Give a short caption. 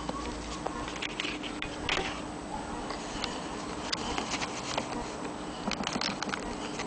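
Irregular metallic clicks and taps from the antique Maxfield Agenoria sewing machine's parts as it is handled, some coming in small clusters, over a faint steady hum.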